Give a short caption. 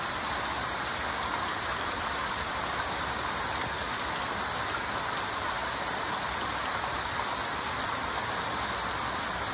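Heavy rain falling steadily, an even, dense hiss.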